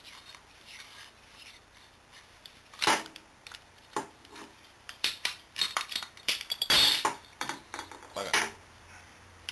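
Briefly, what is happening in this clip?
Metal parts of a disassembled car AC compressor clanking and clicking as its shaft-and-piston assembly is pulled from the housing and handled, setting pistons and parts against each other and the steel bench.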